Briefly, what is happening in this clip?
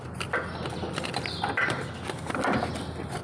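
Irregular metallic clinks and knocks of work on a truck chassis.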